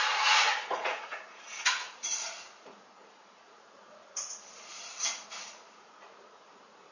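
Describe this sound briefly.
Dry spaghetti rattling out of its cardboard box into a metal cooking pot, with clinks against the pot. It comes in a few short bursts with quiet gaps between.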